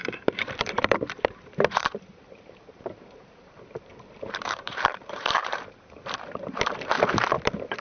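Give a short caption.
Water sound picked up by an underwater camera.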